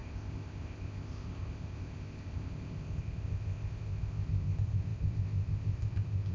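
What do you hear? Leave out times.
Low, steady rumble of an Airbus A380 on the ground, heard from inside the passenger cabin.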